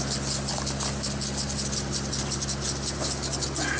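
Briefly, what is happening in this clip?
A steady crackling rustle.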